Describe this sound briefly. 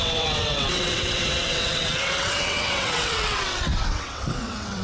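Angle grinder running at full speed with a loud, high whine that sags as the disc cuts into an anchor-chain link.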